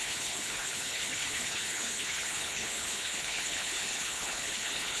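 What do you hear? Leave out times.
Band sawmill running free, not yet cutting: a steady, loud hiss from the spinning band blade and its drive.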